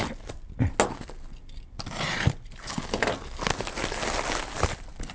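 Plastic wrap and packing tape on a cardboard-padded parcel being slit with a knife and pulled open by hand, crinkling and tearing in uneven bursts with scattered clicks.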